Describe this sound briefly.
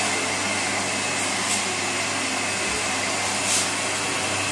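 Vacuum cleaner running steadily, heard at its hose.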